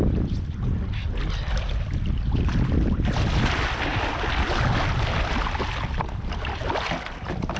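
Wind buffeting the microphone on a sea kayak, with water sloshing and scattered sharp knocks; a broader rush of splashing noise swells about three seconds in and eases off again around six seconds.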